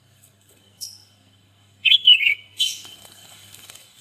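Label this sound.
bulbul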